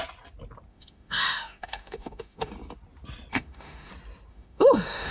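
Sips from a plastic cup of ice, with scattered clicks and rattles from the ice and the cup being handled. Near the end there is a short vocal sound falling in pitch, with a low thump.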